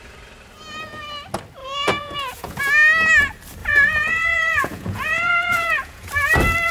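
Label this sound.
child crying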